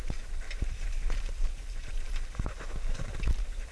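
Irregular knocks and rattles from a bicycle and its wire front basket jolting over a cracked concrete lane, over a steady low rumble of wind and road.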